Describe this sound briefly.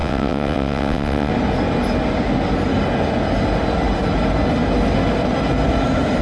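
Train moving through a station.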